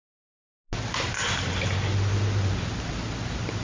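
About the first second is dead silence, then faint room noise with a few light clicks and a low steady hum that stops before the end.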